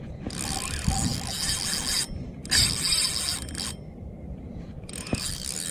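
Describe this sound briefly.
Penn spinning reel being cranked, its gears whirring and rattling in spells with short pauses between.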